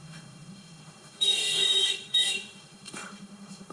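Vehicle horn honking twice: a longer blast about one and a half seconds in, then a short toot.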